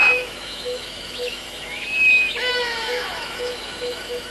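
Wild birds calling: two loud whistled calls with sliding pitch, one near the start and one about halfway through, over a steady repeated low pip that quickens near the end. The lion is not roaring.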